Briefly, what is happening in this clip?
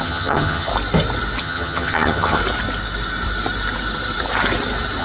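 Pot of curry chicken back simmering in its thick sauce, bubbling with many small pops.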